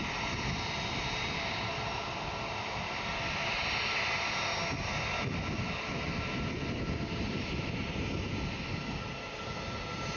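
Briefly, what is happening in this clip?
Embraer KC-390's twin IAE V2500 turbofan engines running at low taxi power as the aircraft lines up on the runway: a steady whine with several held tones over a broad rushing noise.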